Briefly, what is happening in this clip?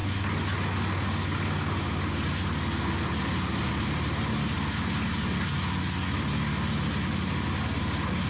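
Chainsaw running and cutting.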